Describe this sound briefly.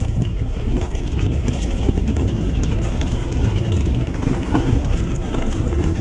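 Mountain bike rolling downhill over a rough, rocky dirt road: steady tyre noise on the loose surface, with frequent clicks and rattles from the bike as it is shaken.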